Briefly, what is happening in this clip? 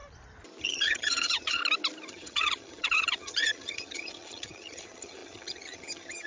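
Small birds chirping and singing in short, irregular high-pitched phrases over a faint steady hum, outdoors in a wintry park.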